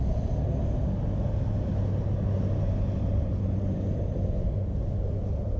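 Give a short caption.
Wind blowing across the camera microphone, a steady low rumble.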